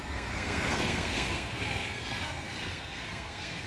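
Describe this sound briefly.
Avanti West Coast Class 390 Pendolino electric train passing through the station at speed.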